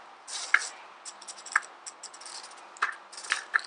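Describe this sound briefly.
A trail camera's plastic case and nylon strap being handled as the camera is strapped to a tree trunk: scattered clicks and scrapes.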